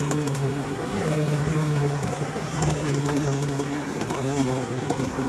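Panorama rail ride vehicle running steadily with a low motor hum.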